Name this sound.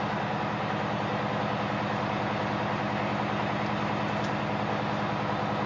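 fire truck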